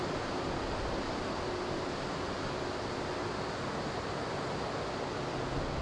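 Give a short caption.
Ship's boiler fan running at very high noise, a steady dense rushing roar with a faint low hum under it, the boiler working while cargo oil is discharged in port.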